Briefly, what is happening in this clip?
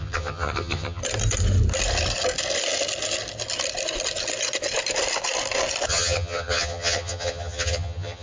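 Camp cookware being handled: a scattered run of metal clinks and knocks.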